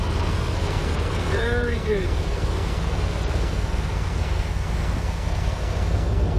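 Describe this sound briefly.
Ford Econoline 250 van's engine idling steadily, heard from beneath the vehicle just after an oil top-up.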